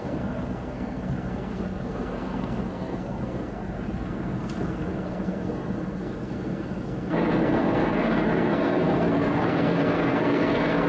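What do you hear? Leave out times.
A loud, steady mechanical drone holding a constant pitch, over a rushing noise.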